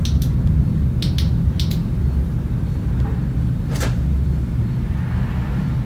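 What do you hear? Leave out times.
Scattered metallic clicks and knocks of hydraulic fittings and tools being handled while the hoses are connected to a hydraulic axle-bending rig, over a steady low shop hum.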